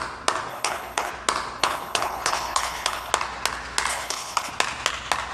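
Sharp, evenly spaced clicks, about three a second, over a steady low hum and faint hiss; they stop shortly before the end.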